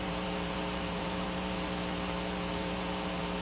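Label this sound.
mains hum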